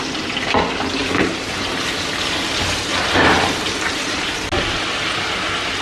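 Sliced onions frying in oil in an iron kadai, a steady sizzle, as a spatula stirs them and scrapes the pan three times, the longest scrape about three seconds in.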